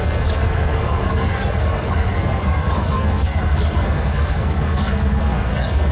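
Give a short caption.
Freight train rumbling steadily with a strong low, continuous rumble: the coal train's locomotives and cars.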